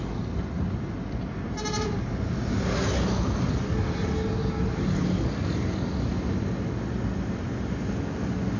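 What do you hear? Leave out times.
Steady engine and road noise heard from inside a moving car.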